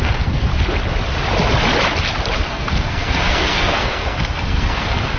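Small sea waves washing up on the shore, swelling twice, with wind buffeting the microphone in a heavy low rumble.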